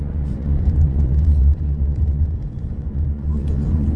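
Car's road and engine noise heard from inside the cabin while driving at about 35 mph: a steady low rumble.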